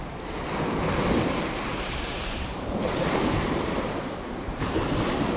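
Small sea waves breaking and washing up a fine pebble beach. The surf swells twice, about a second in and again about three seconds in.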